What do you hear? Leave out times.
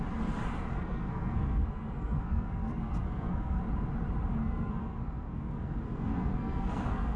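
Road noise inside a moving car's cabin: a steady low rumble from engine and tyres, with a few brief swells of hiss.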